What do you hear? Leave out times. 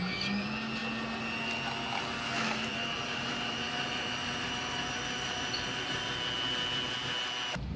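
Hot chocolate dispenser's mixing motor running as it fills a paper cup.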